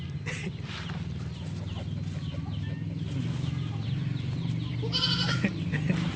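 One short, high-pitched animal call about four and a half seconds in, over a steady low hum and faint repeated chirps.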